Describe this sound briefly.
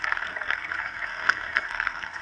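Mountain bike riding over a dry, leaf-covered dirt trail.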